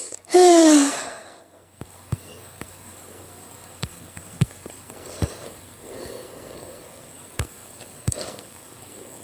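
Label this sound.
breath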